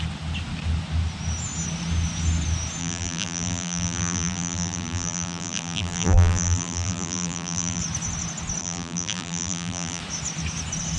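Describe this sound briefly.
Nestling birds inside a birdhouse giving a long run of rapid, high-pitched begging chirps, over a steady low hum.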